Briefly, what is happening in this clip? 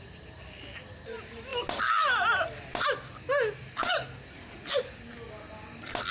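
Steady high chirring of night insects, crickets, with sharp clicks here and there.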